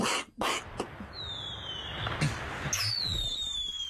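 A man imitating fireworks with his mouth: quick hissing bursts and pops, then two long falling whistles like rockets going off, the second running near the end.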